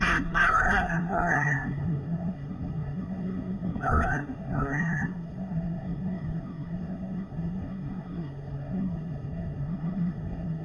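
White-bellied sea eagle giving goose-like honking calls: a quick run of notes in the first two seconds and two or three more around four seconds in, over a steady low hum.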